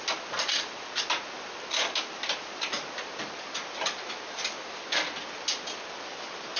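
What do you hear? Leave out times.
Labrador puppy's claws and paws clicking and rattling on wire mesh panels as it clambers across them.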